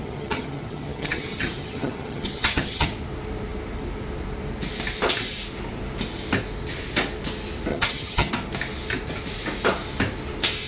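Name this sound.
bonding machine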